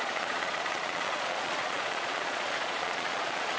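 Steady rush of shallow floodwater streaming across a road.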